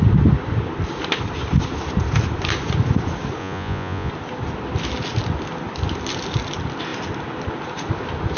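Handling noises: soft thumps and clicks as paper is moved, then a small plastic bag holding a metal knob crinkling in the hand and being set down.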